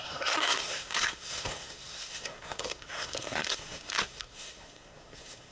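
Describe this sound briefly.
A dog biting and tearing at the tough outer sheath of a bamboo shoot: irregular crackling and ripping of the husk.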